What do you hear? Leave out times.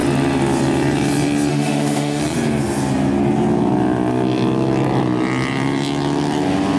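Racing motorcycle engines revving hard through corners, pitch rising and falling with throttle and gear changes, with more than one bike heard at once at times.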